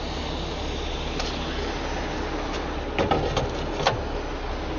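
Heavy rotator tow truck's engine idling with a steady low rumble, with a few sharp metal clanks about three to four seconds in as an aluminium side-box compartment on the truck is handled.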